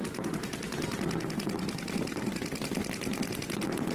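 Several paintball markers firing rapidly and continuously during a speedball match, a dense stream of sharp pops many times a second.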